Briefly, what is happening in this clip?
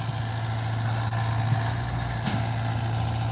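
Diesel engine of a tracked excavator running steadily as the machine travels over cleared ground.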